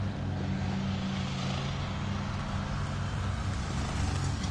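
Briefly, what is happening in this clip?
A motor vehicle's engine running with a steady low hum.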